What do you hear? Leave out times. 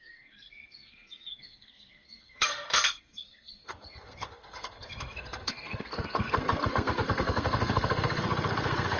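Miniature model diesel-engine water pump.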